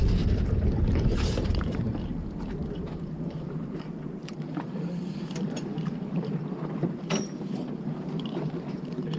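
Wind buffeting the microphone as a low rumble that dies away after about two to three seconds. Then a few scattered sharp clicks from fishing tackle being handled.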